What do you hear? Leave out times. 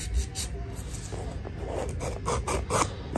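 A 100/180-grit nail file rubbed over natural fingernails in short, quick strokes, buffing off the shine.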